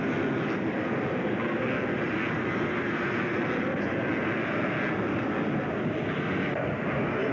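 Engines of several three-wheeled ATVs racing on a dirt track, blending into one steady engine drone, with individual engines rising and falling in pitch as riders rev and ease off.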